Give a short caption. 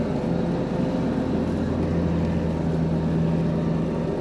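John Deere 445 garden tractor's V-twin engine running steadily under load while the mower deck blades cut wet, tall grass.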